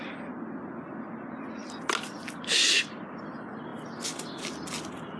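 A quick double click, then a loud, short hiss lasting under half a second, over a steady outdoor background with faint bird chirps later on.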